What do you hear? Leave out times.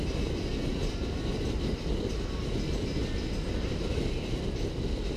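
Steady wind and road noise of a car driving at highway speed: a loud, dense low rumble with ragged wind buffeting on the microphone.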